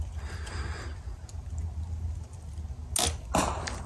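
A Bear Archery Royale youth compound bow is shot, the string let go by a Nock On Silverback back-tension release, with a sharp snap about three seconds in. A second sharp crack follows about a third of a second later, the arrow striking the target.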